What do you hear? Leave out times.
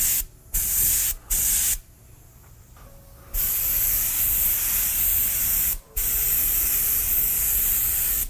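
Airbrush spraying acrylic paint, a hiss of compressed air that starts and stops as the trigger is worked. It comes in a run of short bursts.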